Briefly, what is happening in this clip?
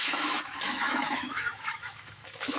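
Hot oil in a wok sizzling in two loud surges as macaroni is lowered in on a metal wire skimmer and stirred, with sharp clicks of the skimmer against the wok.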